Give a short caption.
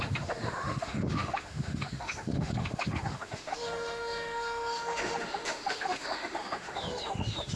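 Backyard chickens clucking and calling.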